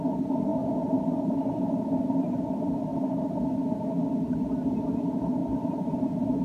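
A steady, muffled hum that does not change and has no distinct events.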